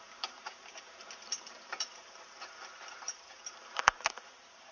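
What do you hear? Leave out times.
Scattered clicks and knocks of metal hardware being handled and fitted onto the top of a well drop pipe held in a pipe wrench, as the pulley system is attached.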